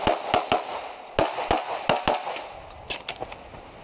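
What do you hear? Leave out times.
Rapid strings of pistol shots from an STI Competitor .38 Super open-division race gun with a compensator. The shots come in quick bursts of several each, with short pauses between the strings.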